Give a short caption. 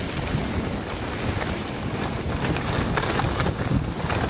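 Wind rushing over the microphone of a camera carried by a skier going fast downhill, mixed with the hiss of skis sliding over snow.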